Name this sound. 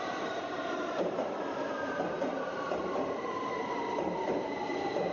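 music outro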